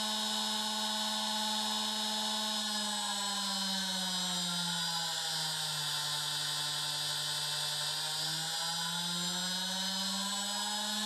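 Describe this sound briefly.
A 2.2 kW water-cooled Chinese CNC router spindle running free with a steady whine. Its pitch sinks briefly.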